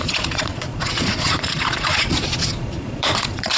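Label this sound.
foil packet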